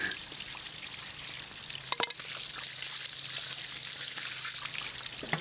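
Water pouring steadily from a hose onto stone, a constant hiss, with one sharp click about two and a half seconds in.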